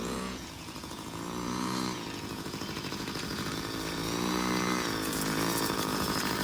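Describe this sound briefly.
Small kids' dirt bike engine running as it is ridden.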